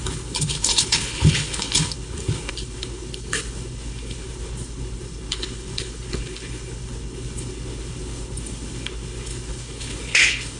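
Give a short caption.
A silicone spatula knocking and scraping in a nonstick frying pan as strips of fish cake are stir-fried, in scattered clicks over a steady low hum.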